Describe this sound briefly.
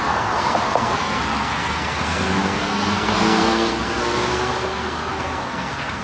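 Road traffic noise.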